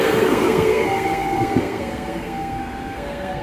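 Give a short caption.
KRL Commuterline electric train pulling out of the platform, its motors whining up in pitch as it gathers speed.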